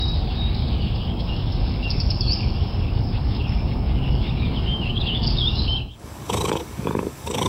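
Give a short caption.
Outdoor ambience of small birds chirping over a steady low rumble.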